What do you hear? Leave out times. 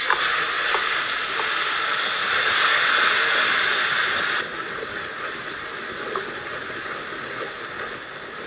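Hot oil sizzling in a pot over a wood fire.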